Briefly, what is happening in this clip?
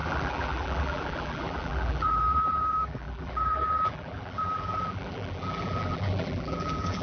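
Caterpillar 950K wheel loader's diesel engine running as it moves.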